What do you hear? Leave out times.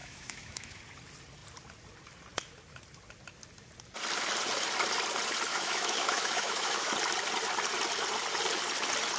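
A small woodland creek trickling and running over stones, its level jumping up and down abruptly several times.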